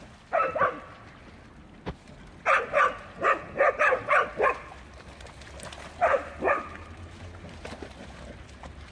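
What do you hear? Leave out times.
Dog barking in short runs during rough play.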